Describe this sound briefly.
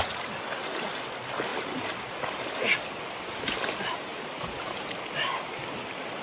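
Shallow stream water running steadily, with splashing and sloshing from wading through it and a few sharp clicks scattered through.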